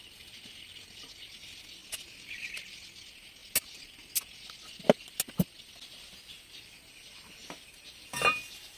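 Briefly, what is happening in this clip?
Scattered metallic clinks and taps of outboard engine parts being handled during reassembly.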